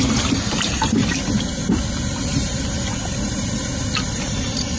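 Freshly caught dace splashing in a plastic bucket of water: a few short, sharp splashes, the loudest at the start and two more about a second apart, over a steady hiss.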